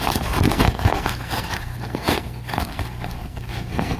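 Plastic candy-bag pouch laminated with iron-on vinyl crinkling and crackling irregularly as it is worked by hand and turned right side out.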